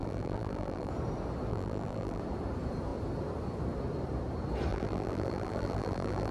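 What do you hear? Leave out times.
Underground MRT station platform ambience.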